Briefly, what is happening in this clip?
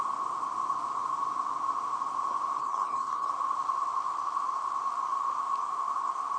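A loud chorus of periodical cicadas (the 13-year brood) filling the woods: a steady, unbroken droning buzz pitched around one tone, with no rise or fall.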